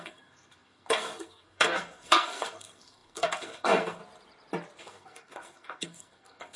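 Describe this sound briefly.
Irregular clinks and clatters of kitchen utensils and cookware, about fifteen sharp knocks, some with a short ring.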